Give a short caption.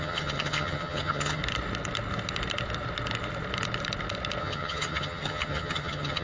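Motorcycle riding at a steady speed: the engine and road noise hold an even drone with a constant whine, overlaid by frequent irregular clicks and rattles.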